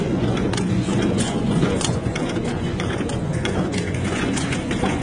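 A card vending machine's mechanism running, with irregular clicks over a low hum.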